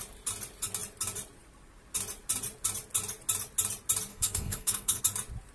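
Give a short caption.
An irregular run of small, sharp metallic clicks and light scrapes from steel parts being handled and fitted at a small bead lathe's chuck and tool rest.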